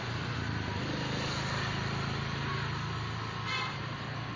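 Steady motor-vehicle engine and traffic rumble, with one short high sound about three and a half seconds in.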